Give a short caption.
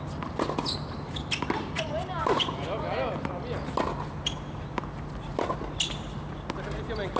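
Tennis ball struck back and forth with racquets in a baseline rally on a hard court.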